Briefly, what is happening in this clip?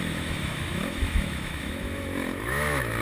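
Kawasaki motocross bike's engine racing on a dirt track, its pitch rising and falling over and over as the rider accelerates, shifts and rolls off the throttle.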